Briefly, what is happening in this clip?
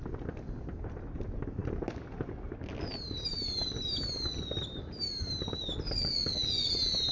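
Dense New Year's Eve fireworks: a continuous barrage of bangs and crackling firecrackers over a low rumble.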